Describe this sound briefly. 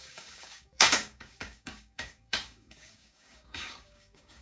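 Hands slapping fougère aftershave onto a freshly shaved face: about half a dozen sharp slaps at uneven intervals.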